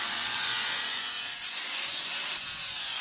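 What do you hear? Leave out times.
Corded Milwaukee angle grinder with a flap sanding disc grinding the steel edge of an axe head.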